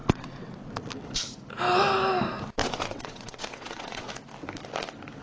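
Plastic snack bags crinkling and rustling in a stream of small clicks as packages are rummaged from a cardboard box, with a short hummed voice sound about one and a half seconds in.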